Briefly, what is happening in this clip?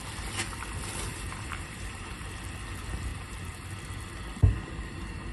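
Water boiling in a pot as dry somen noodles go in and are stirred with chopsticks.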